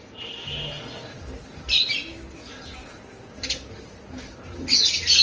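Rosy-faced lovebirds giving short, high, harsh chirps. Single calls come every second or two, then a louder run of calls near the end.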